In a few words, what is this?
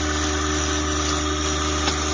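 tractor engine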